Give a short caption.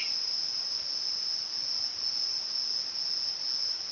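Steady, high-pitched chorus of insects, unbroken throughout.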